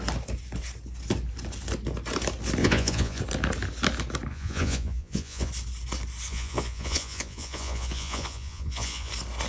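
Paper sticker sheets rustling and crinkling as they are handled and sorted through, with many small irregular crackles and clicks.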